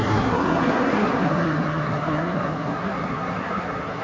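A car driving past, loudest about half a second in and then fading away, with a steady low engine hum.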